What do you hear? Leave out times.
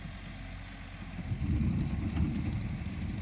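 Engine of a Truxor amphibious reed cutter running steadily as the tracked machine works through shallow canal water.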